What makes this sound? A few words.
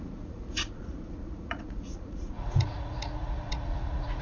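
mouse click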